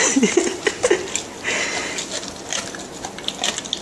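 Leonberger gnawing on a dog chew, giving scattered short clicks and crunches of teeth, with a short louder burst of noise right at the start.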